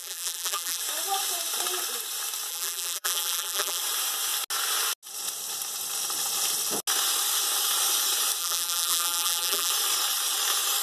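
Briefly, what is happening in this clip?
Chicken pieces frying in hot oil in a stainless steel pan.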